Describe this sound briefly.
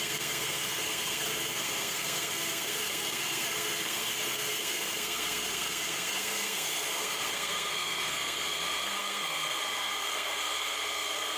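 Belt-driven spindle of a CNC-converted benchtop mill running at high speed while an end mill clears aluminium, a loud, steady cutting and machine noise.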